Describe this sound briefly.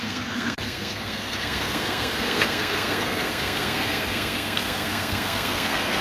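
OO gauge model train running on the layout's track: a steady rumble of wheels on the rails and the motor.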